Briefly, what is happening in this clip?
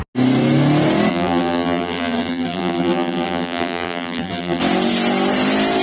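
A lifted diesel pickup pulling away, its engine noise slowly easing. After a sudden cut, a big diesel truck with twin exhaust stacks runs loud, its engine revving up and down several times.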